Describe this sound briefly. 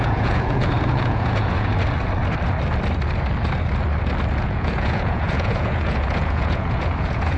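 Timberhawk wooden roller coaster train running along its wooden track: a loud, continuous low rumble with fine rattling clatter of the wheels on the track, swelling a few times as the train goes on.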